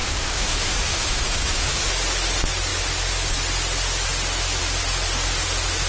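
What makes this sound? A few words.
audio hiss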